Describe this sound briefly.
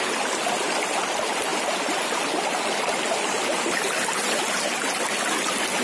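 Shallow river running over stones: a steady rush and trickle of flowing water.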